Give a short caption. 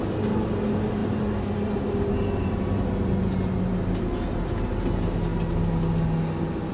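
Scania double-decker bus on the move, heard from inside the lower deck: engine and drivetrain running, with a note that steps up and down in pitch several times.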